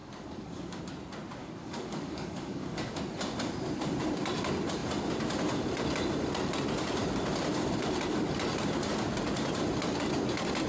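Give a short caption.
R46 subway train passing through the station on the elevated line, its steel wheels clicking rhythmically over the rail joints.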